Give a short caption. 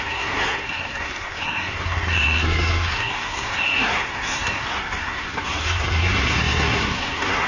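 Dump truck's reversing alarm beeping steadily over its diesel engine running.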